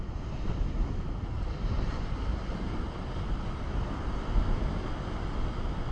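Ocean surf washing and breaking against a rock ledge, surging louder at times, with wind buffeting the microphone.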